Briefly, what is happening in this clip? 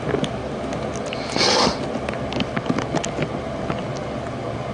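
Handling noise: scattered light clicks and taps over a steady low hiss.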